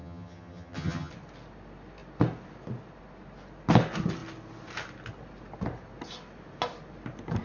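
Hands patting, stretching and lifting soft bread dough on a floured pastry mat: scattered soft thumps and rustles, the loudest about three and a half seconds in.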